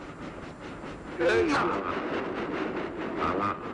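A voice calling out twice, about one and a half seconds in and again near the end, over a steady noisy background with a fast, even beat of about five ticks a second.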